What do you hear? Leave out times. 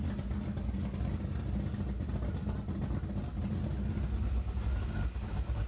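Carbureted V8 engine of a 1975 Camaro race car running steadily and loudly through headers with clamp-on resonators, its exhaust now muffled from open headers.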